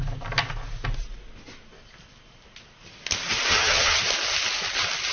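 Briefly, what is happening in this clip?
Trading cards being handled with a few light clicks.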